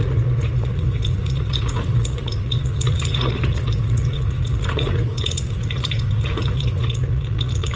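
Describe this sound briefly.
Household sounds of water dripping and small clinks of glass or dishes over a steady low hum.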